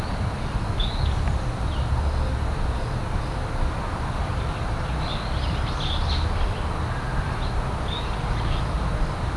대한민국 서울특별시 서초구 방배동 산17-5 - Bangbae-dong, Seoripul Park
Bangbae-dong, Seoripul Park
방배동 서리풀공원